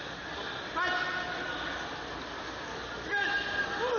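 Kendo fencers' kiai shouts: a sharp, high-pitched yell about a second in and another near the end, each briefly drawn out, over the steady background noise of a crowded sports hall.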